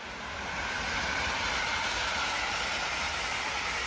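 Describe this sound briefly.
Electric-hauled freight train of open wagons passing at speed.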